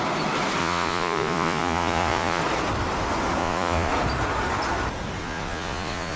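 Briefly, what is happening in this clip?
Heavy diesel tractor-trailer trucks hauling shipping containers and empty container chassis driving past close by: a steady, loud mix of engine and tyre noise.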